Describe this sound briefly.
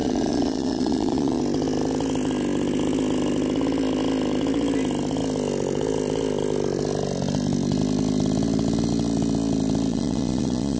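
Low-cost two-stroke chainsaw idling steadily, its engine note wavering a little.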